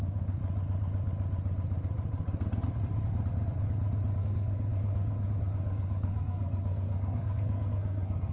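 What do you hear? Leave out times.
Cruiser motorcycle engine running steadily at low speed, a low pulsing rumble as the bike rolls slowly along, heard from the rider's seat.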